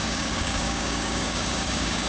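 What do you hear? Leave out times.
Wood-Mizer LT35 hydraulic portable sawmill running under engine power, its band blade sawing through a log.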